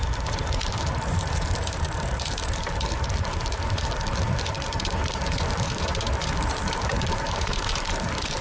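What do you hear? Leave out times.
Bicycle rolling along a concrete path: a steady low rumble from the tyres with frequent small rattles and clicks, under a faint steady whine.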